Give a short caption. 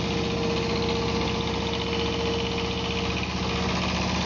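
Thermo King TK270M diesel engine running on a test stand.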